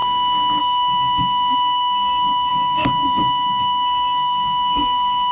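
Steady, unbroken test tone from an audio oscillator, used to drive the CB transmitter while its FM deviation is set. A few faint clicks come about halfway through.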